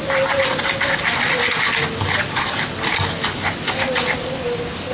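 A plastic stirring stick clicking, tapping and squishing in a runny glue-and-borax slime mixture in a plastic lid, with irregular strokes. The mixture has not set into slime.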